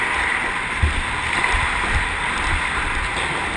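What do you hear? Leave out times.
Ice-skate blades gliding and scraping on rink ice, with a low rumble of wind on the microphone.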